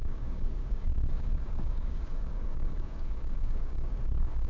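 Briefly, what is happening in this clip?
Steady low rumble of a car driving at about 70 km/h on a wet road, engine and tyre noise heard from inside the cabin.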